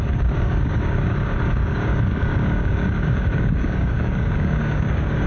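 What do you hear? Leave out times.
Ducati Scrambler's air-cooled L-twin engine through a Termignoni full-system exhaust, running steadily at motorway cruising speed.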